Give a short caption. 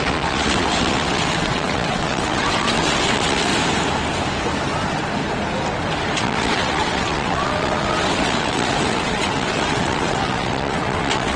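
Waterside ambience: wind buffeting the microphone and water washing against the shore, under a low, steady drone of passing ship and boat engines.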